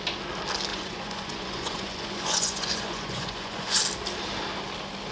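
Wet squelching of rehydrated textured soy protein being squeezed by hand to press out the soaking water, a few short squishes, the strongest about two and a half and four seconds in. A faint steady hum runs underneath.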